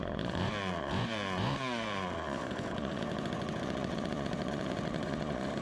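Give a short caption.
Homelite two-stroke chainsaw running, with its low-speed carburetor needle being turned with a screwdriver.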